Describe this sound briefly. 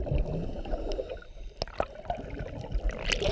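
Scuba regulator exhaust bubbles gurgling and crackling underwater, heard through a GoPro's waterproof housing. The noise comes in repeated surges with short lulls between them.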